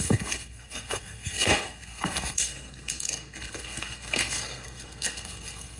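Electric-bike parts and their packaging being handled: scattered clicks and knocks with light rustling of wrapping, the sharpest knocks near the start and about one and a half to two and a half seconds in.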